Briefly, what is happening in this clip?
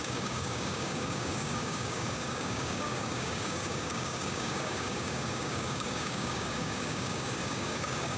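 Mustard oil mill machinery running.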